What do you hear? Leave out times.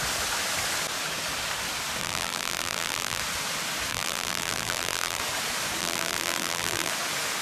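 Small waterfall pouring down a rock face fringed with icicles: a steady rushing hiss of falling water.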